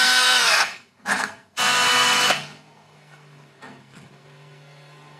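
Cordless drill/driver backing out the screws that hold the ECM control module onto the blower motor. It gives a steady high whine that winds down about half a second in. A brief blip follows, then a second short run that stops about two and a half seconds in.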